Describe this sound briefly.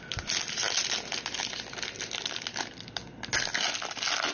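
Foil wrapper of a trading card pack being torn open and crinkled by hand.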